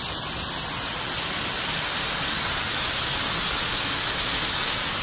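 Small waterfall splashing down between rocks into a pool: a steady rushing hiss of falling water that fades near the end.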